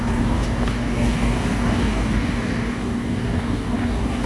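Steady low outdoor rumble with a constant low hum underneath, like distant traffic.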